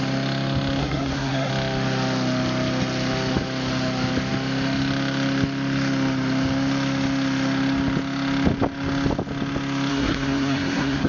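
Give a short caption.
Walk-behind gas lawn mower's small engine running steadily while mowing.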